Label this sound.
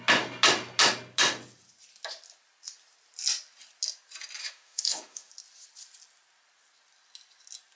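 screwdriver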